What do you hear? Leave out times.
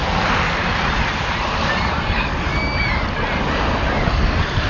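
Wind buffeting the microphone over a steady wash of small Lake Michigan waves on the beach.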